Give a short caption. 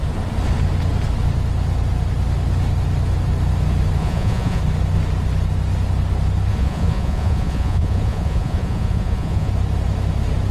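Heavy truck's Mercedes diesel engine heard from inside the cab, pulling steadily as the loaded tractor-trailer accelerates.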